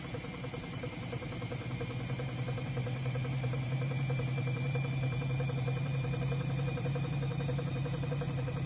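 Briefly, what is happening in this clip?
Baumatic washer dryer spinning a load of rags: a steady motor hum and cabinet vibration.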